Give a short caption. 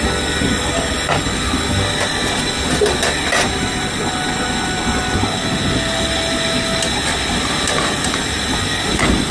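Steady hiss from the pan on the stove, broken by a few sharp scrapes and taps of a spatula against a nonstick frying pan as a thin rice-flour chapti is loosened and lifted.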